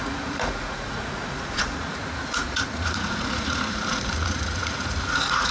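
A handful of faint, sharp plastic clicks from a small toy car being handled and moved above a wooden table, the clearest about half a second in and two in quick succession near the middle.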